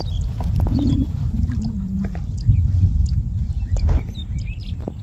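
Water dripping and splashing off a gill net as it is hauled hand over hand into a wooden boat, in scattered short clicks over a low rumble. A few brief high chirps of common mynas are heard.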